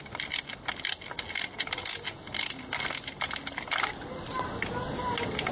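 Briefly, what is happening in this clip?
Ratchet wrench clicking in quick runs as the 8 mm mounting bolts of an outboard ignition coil are backed out.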